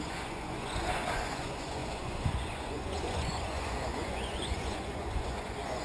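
Electric 1/8-scale RC off-road buggies running on a dirt track, their motors giving faint rising and falling whines over a steady low rumble.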